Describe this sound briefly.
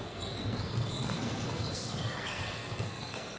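Basketball game play: sneakers squeaking on a hardwood court and a basketball bouncing as players run downcourt, over steady gym noise. Short high squeaks come and go throughout.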